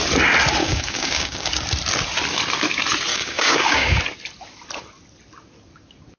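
A wire-hooped keepnet full of roach brushing through bankside grass, then dropped into the pond with one loud splash a little under three and a half seconds in, followed by brief sloshing.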